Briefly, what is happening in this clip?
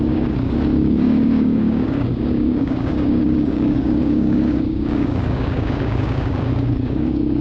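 Sport ATV engine running hard under throttle, close up.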